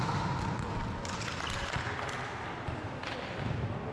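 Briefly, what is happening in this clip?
Indoor volleyball play in a large hall: a volleyball struck and bouncing on the court in repeated sharp knocks, with players' voices throughout.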